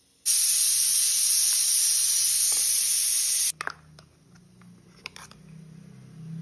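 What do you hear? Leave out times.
Mixer grinder running steadily, grinding small onions, dry chillies, garlic and coconut into a paste in its stainless-steel jar.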